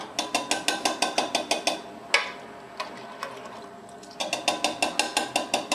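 Metal utensil stirring briskly in a stainless steel saucepan, clinking against the pan about eight times a second in two runs, with a single louder knock between them about two and a half seconds in.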